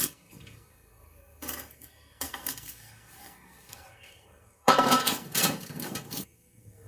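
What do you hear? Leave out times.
Metal steamer pot and lid clanking and scraping against each other in several short bursts.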